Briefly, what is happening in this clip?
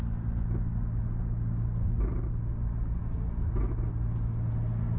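Steady low engine and road rumble heard inside a car's cabin, with a few faint rustles over it.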